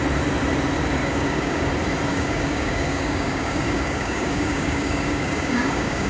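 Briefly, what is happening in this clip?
Running sound heard inside the car of a JR Musashino Line electric commuter train.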